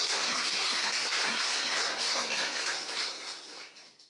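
Congregation applauding, a dense patter of many hands clapping that fades out near the end.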